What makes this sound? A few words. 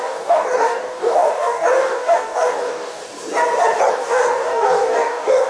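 dog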